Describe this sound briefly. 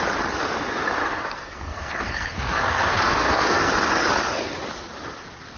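Skis scraping and hissing over packed snow through a run of turns, swelling and fading with each turn, mixed with wind on the microphone.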